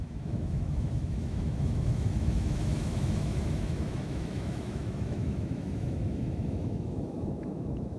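Surf breaking and washing over a rocky shore, with strong wind buffeting the microphone. The wash swells loudest about two and a half seconds in, then settles.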